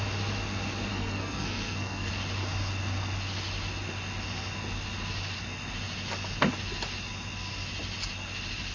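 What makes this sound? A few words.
machine hum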